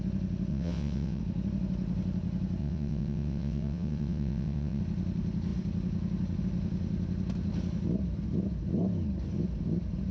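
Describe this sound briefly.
Honda sport bike engine heard from on board under way, with wind rush.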